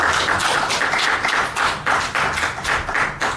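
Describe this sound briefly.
Applause.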